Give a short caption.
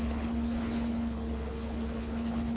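Interior of a TTC city bus in motion.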